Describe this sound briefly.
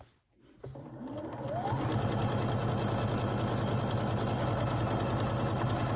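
Computerized sewing machine stitching a hem with a steady running whine.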